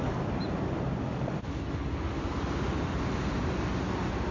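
Steady wash of ocean surf mixed with wind buffeting the microphone, a constant rushing with a heavy low rumble.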